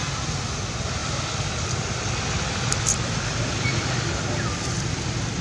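Steady rumble of road traffic, an even noise with no distinct events.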